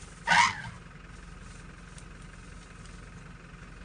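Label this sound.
elephant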